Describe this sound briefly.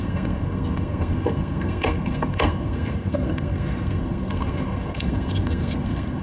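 A small screwdriver and the plastic propeller clicking and ticking as a DJI Mini 2 propeller screw is undone and the blade lifted off the motor hub. The ticks are light and scattered.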